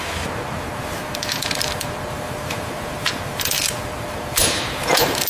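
Steel tie-down chains clinking and a ratchet load binder clicking as the chains are tightened. A few scattered light clicks come first, then near the end a quick run of louder sharp metallic snaps, over a steady background hum.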